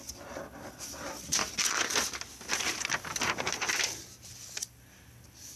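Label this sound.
paper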